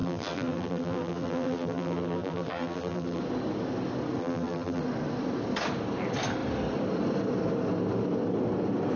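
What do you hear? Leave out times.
Motor-driven rolling mill running steadily as a hot Damascus steel billet is rolled down.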